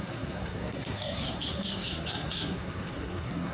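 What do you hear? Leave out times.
Outdoor ambience.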